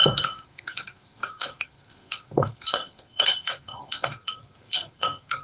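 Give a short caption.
Metal spoon clinking and scraping against a white ceramic bowl while stirring a thick, damp paste of ground powder, cinnamon and water.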